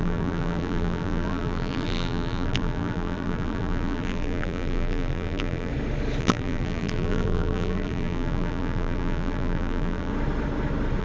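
Mercedes-Benz Citaro city bus's rear-mounted engine idling steadily at a stop, with a single sharp click about halfway through.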